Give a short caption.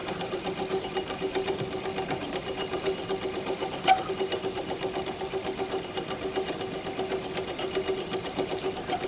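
Antique clockwork roasting jack running, its wound-up gear train giving a steady mechanical whir with fine, rapid ticking.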